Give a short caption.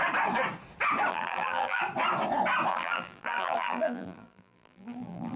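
A group of puppies barking and yipping in quick, repeated bursts as they play-fight and sort out dominance.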